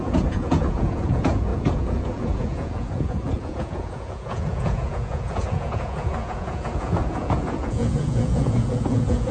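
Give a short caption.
Narrow-gauge steam train running along the line, a steady rumble with wheels clacking over the rail joints.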